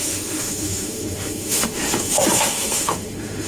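A plastic-gloved hand rubbing and squishing a creamy treatment through wet hair, heard as a few short rustles, the loudest about two seconds in.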